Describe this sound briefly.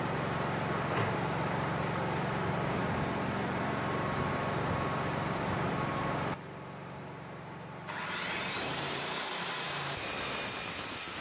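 Corded circular saw with its blade mounted backwards cutting a ribbed steel siding panel: a steady harsh noise.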